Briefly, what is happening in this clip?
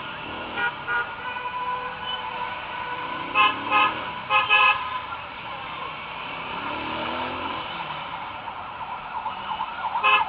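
City traffic heard from a moving motorcycle, with short vehicle-horn toots coming in quick clusters several times.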